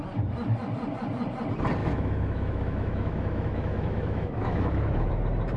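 Semi truck's diesel engine cold-started in about 20-degree weather: the starter cranks for about two seconds, then the engine catches and settles into a steady idle.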